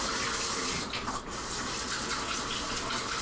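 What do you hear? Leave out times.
Kitchen faucet running while hands are rinsed under the stream.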